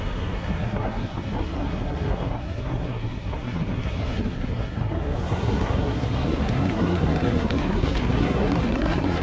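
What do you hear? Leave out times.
A KTM adventure motorcycle's engine running under way, with the rush of wind on the bike-mounted microphone.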